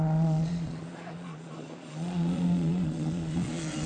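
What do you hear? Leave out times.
Renault Clio's four-cylinder engine revving hard and dropping repeatedly through a slalom, with gear changes, and tyres squealing in the turns.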